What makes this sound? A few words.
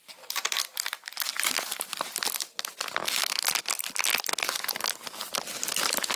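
packaging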